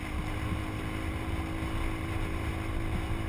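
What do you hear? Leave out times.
Dirt bike engine running under way, heard from the rider's own motorcycle.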